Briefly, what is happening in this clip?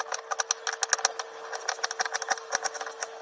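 Kitchen knife chopping an onion on a cutting board.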